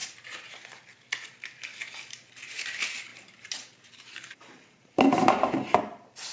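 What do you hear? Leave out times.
Kitchen handling noises: irregular scrapes, rubs and light knocks of utensils and containers.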